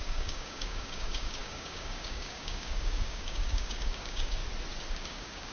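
Computer keyboard keys clicking in irregular runs of typing, over a low rumble.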